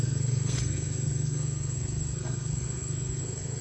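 A motor engine running steadily at idle: a low pulsing drone, with a thin, steady high whine above it and a short click about three-quarters of a second in.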